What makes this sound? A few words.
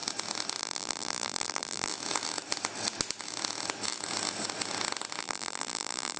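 welder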